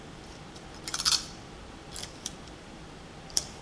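Hands handling papers on a desk: a short rasping burst of quick clicks about a second in, then a few faint ticks.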